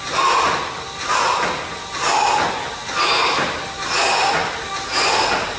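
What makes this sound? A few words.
breathing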